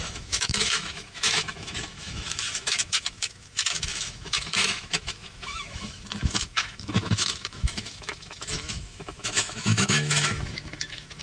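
Steel strings of a 12-string acoustic guitar being handled and untangled at the headstock: irregular light clicks, jingles and scrapes of wire, with a few sharper ticks.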